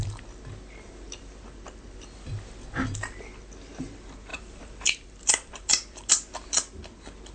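Close-miked chewing and wet mouth sounds of a person eating rice and mutton curry by hand, with soft low thuds early on and a quick run of about six sharp smacking clicks in the second half.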